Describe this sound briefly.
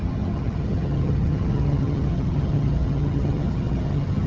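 City bus engine and drivetrain heard from inside the passenger cabin while it drives in traffic, a steady low rumble whose pitch rises and falls as the bus speeds up and slows.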